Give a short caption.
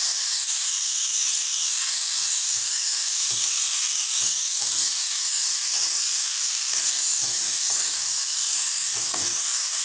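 Sliced winged beans frying in hot oil and chilli paste in a stainless steel wok.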